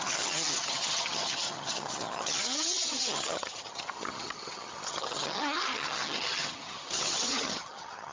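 Bivvy fabric rustling and swishing as the mosquito-mesh infill panel is handled and pulled into place across the front, with small clicks among the rustle.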